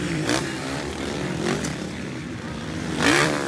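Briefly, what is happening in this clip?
Motocross dirt bike engines racing past, revving up and dropping again and again as the riders accelerate and change gear, with several bikes overlapping.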